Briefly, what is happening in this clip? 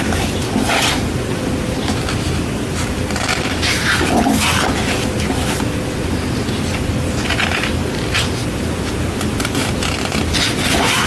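Pages of a glossy photobook being turned and handled: a series of short papery rustles and swishes as fingers slide over and flip the pages.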